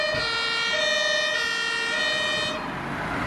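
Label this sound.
siren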